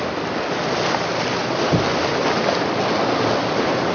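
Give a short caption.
High-powered outboard-driven go-fast boats running at speed through choppy water, with spray and wind rush.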